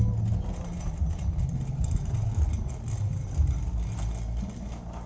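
Toy RC dump truck running with a steady engine-like rumble as it tows a toy road roller across concrete.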